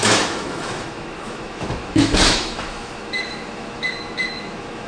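A scrape at the open oven, then the oven door shutting with a clunk about two seconds in. Three short beeps from a microwave keypad as its buttons are pressed near the end.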